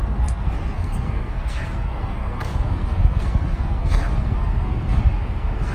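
Outdoor ambience: a steady low rumble with a few faint, short chirps that fall in pitch, about three of them in the middle.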